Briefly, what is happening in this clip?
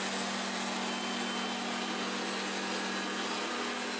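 1982 Hoover Concept One upright vacuum cleaner running while pushed over carpet: a steady motor drone with a low hum under the rush of air.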